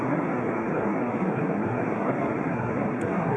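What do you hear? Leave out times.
Steady running noise of a Tohoku Shinkansen train travelling at speed, heard inside the passenger cabin.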